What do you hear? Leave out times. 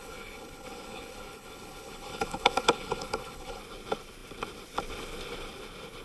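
Steady rush of wind and breaking waves around a sailing yacht heeled over in rough sea.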